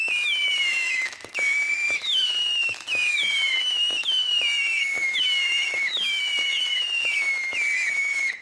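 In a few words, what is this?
firework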